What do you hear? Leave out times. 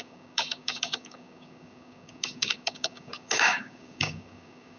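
Typing on a computer keyboard: two short runs of keystrokes.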